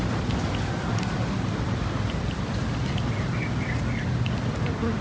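A cat eating food off a concrete floor, with faint, irregular little clicks of chewing over a steady low hum.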